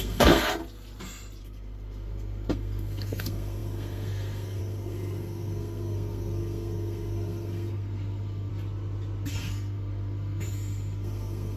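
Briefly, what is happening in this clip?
Railway carriage vacuum toilet flushing.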